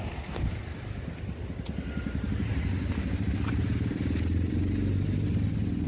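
A motor vehicle's engine running close by, a low rapid pulsing that grows louder from about halfway through.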